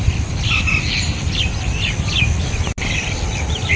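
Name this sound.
birds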